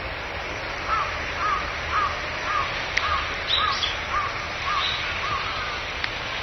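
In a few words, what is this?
crow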